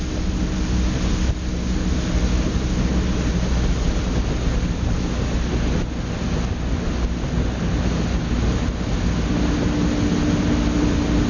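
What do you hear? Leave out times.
Motorboat engine running steadily at speed while towing, with wind buffeting the microphone and water rushing in the wake.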